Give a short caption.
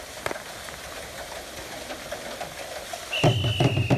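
Bullock-driven Persian wheel well turning, a steady rushing hiss with an even hum.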